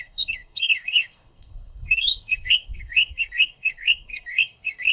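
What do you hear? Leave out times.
Small bird chirping in short falling notes.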